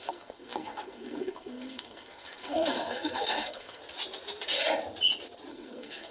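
Racing pigeons cooing faintly, with soft low calls about two and a half and four and a half seconds in.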